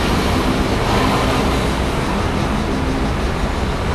同心園, 苗栗市 Miaoli City - Next to the tracks
The train runs through, Next to the tracks, Fireworks sound, Bird call, Dog sounds
Zoom H2n MS+XY
Miaoli County, Taiwan, 26 March, 16:33